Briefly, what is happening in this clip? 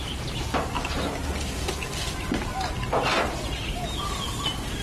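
Scattered light clicks and taps of cooked snail shells and thin picking sticks against a bowl as snails are picked out and eaten, with faint bird calls in the background.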